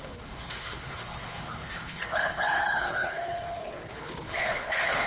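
A rooster crowing once, a little past halfway, with a single drawn-out call. Near the end, a few louder short rasping noises.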